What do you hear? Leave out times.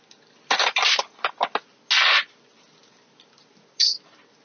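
Close-up eating sounds of shellfish: sharp clicks and cracks of shells being worked open, with chewing and smacking, in scattered bursts with silent gaps between.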